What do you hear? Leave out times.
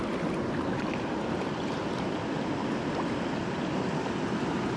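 Creek water rushing steadily, with a few faint ticks.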